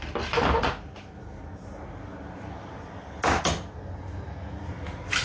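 Eggs being handled and cracked against the rim of a stainless steel mixing bowl: a rustling handling noise about half a second in, a sharp crack near the middle, then lighter taps near the end.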